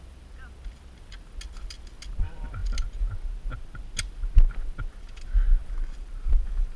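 Footsteps crunching on gravel: a run of sharp irregular crunches and clicks, then dull thumps about once a second.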